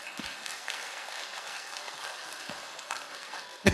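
Audience applauding, an even patter of clapping, with one sharp knock near the end.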